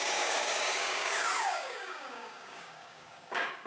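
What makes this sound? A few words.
power tool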